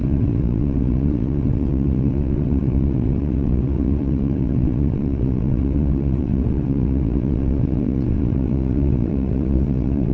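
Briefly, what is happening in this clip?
Steady cabin noise inside an airliner descending on approach: engine and airflow noise, deep and unchanging.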